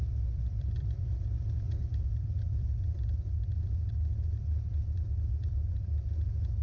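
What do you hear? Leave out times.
1970 Plymouth Duster's 440 big-block V8, heard from inside the cabin, running with a steady deep rumble while the car is driven.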